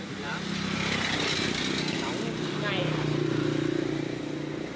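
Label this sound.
vehicle engine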